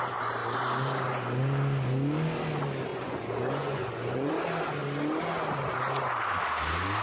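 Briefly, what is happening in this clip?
Sports car engine revving up and down over and over as the car slides in circles on snow.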